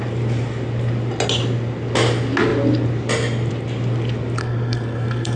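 A person eating grilled chicken and rice, with close chewing and wet mouth sounds. A few sharp taps of a spoon and fork on a ceramic bowl are scattered through it, over a steady low hum.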